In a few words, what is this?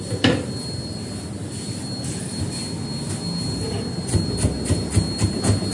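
knife chopping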